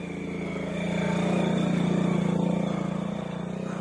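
Small motorcycle engine running with a steady note, growing louder over the first two seconds and then easing off a little.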